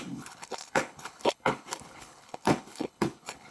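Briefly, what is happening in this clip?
Cardboard booster box handled with gloved hands.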